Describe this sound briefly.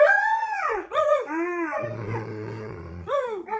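Siberian huskies howling in wavering calls that rise and fall in pitch.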